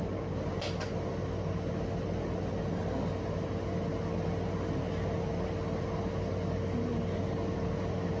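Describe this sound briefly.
Steady low mechanical hum of a running appliance.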